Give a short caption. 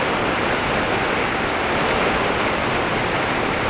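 Wind rushing over the Falcon Evo RC model plane's onboard camera, with no motor heard.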